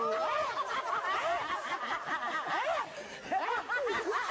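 Laughter and giggling from several voices overlapping, with short rising-and-falling laughs running on without a break.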